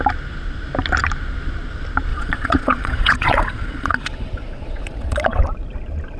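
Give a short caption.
Water sloshing and splashing against a camera at the surface of a river pool, with many sharp slaps, over the steady rush of a waterfall.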